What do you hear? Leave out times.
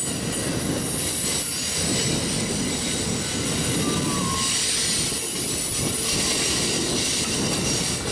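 Amtrak Superliner bilevel passenger cars rolling past close by: steady rumble of wheels on rail, with a high-pitched squeal from the wheels that holds through the passing and occasional clicks over rail joints.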